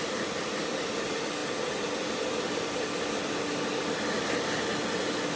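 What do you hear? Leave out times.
Blow dryer blowing steadily on a wet cat, a loud even rush of air with a steady motor hum.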